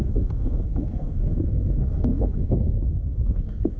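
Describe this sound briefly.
Wind buffeting the camera microphone in a steady low rumble, with scattered small clicks and knocks as a fish is handled and unhooked.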